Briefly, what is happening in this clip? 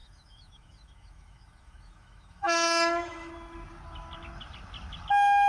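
WAP7 electric locomotive's horn blowing as it approaches: a long blast, two short ones.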